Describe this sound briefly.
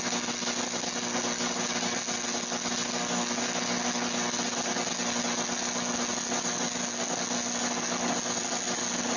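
Shielded metal arc (stick) welding with a 6013 rod on cast iron, run DC electrode negative at about 120 amps: the arc burns steadily with a continuous crackling sizzle over a steady low hum.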